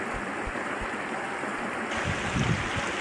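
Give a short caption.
Shallow mountain stream running over rocks, a steady rushing of water.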